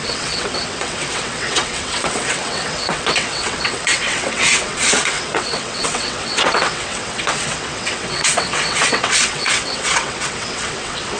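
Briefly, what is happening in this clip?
Hand sanding inside the stator bore of an old electric motor, a folded sheet of abrasive paper rubbing on the metal in irregular scratchy strokes. Behind it an insect chirps in short pulsed trills that come and go.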